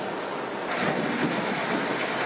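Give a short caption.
Steady mechanical rumble and clatter from heavy machinery, in several stretches that change abruptly.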